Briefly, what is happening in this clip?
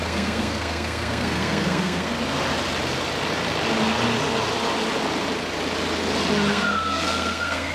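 A car engine running steadily with tyre noise as a sedan drives slowly through a parking garage and pulls into a space.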